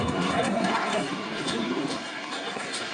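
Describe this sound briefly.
Freight cars rolling through a grade crossing, wheels clicking over the rail joints, while the crossing's mechanical bells ring rapidly.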